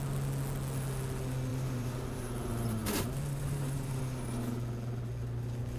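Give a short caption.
Toyota Celica All-Trac's turbocharged four-cylinder engine heard from inside the cabin, running hard on track.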